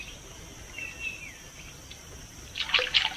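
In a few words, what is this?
water splash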